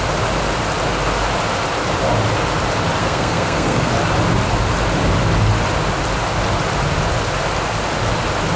sounds of rain and thunder recorded over an ajar window.
Poznań, Poland, April 2014